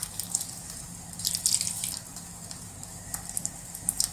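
Beaten egg frying in a little oil in a nonstick pan: a faint, steady sizzle with scattered fine crackles.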